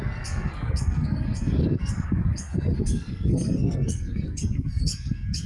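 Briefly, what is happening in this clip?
Birds chirping rapidly and repeatedly over a loud, gusty rumble of wind on the microphone.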